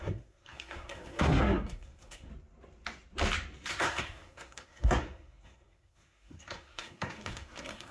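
Particleboard kitchen countertop being wrenched loose from the base cabinets by hand: a series of sharp cracks and thumps, the loudest about one and a half seconds in, then quicker, lighter knocks near the end.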